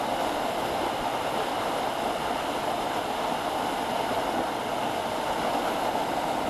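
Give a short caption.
Waterfall pouring into a rock plunge pool: a steady, unbroken rush of falling water.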